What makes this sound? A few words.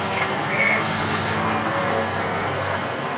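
airplane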